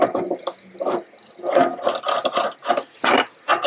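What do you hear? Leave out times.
Cordless drill-driver run in several short bursts, its motor whining up in pitch each time, backing screws out of a faceplate on the bowl's base. Clicks and rattles of metal parts being handled in between and afterwards.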